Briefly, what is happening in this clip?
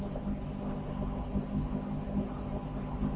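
Steady low hum with a faint hiss: room tone, with no other sound.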